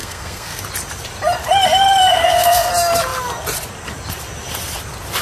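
A rooster crowing once, a single call of about two seconds starting a second in, with short opening notes and a long held note that drops at the end.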